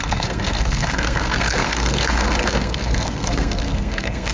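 Foil Pokémon card booster pack crinkling and crackling as it is torn open by hand.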